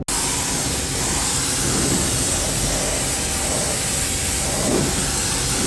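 Gravity-feed paint spray gun hissing steadily as it sprays clear coat; the hiss starts abruptly about a third of half a second in.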